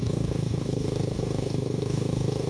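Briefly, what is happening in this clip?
M2R 125 pit bike's single-cylinder four-stroke engine starting from cold on choke: a few knocks.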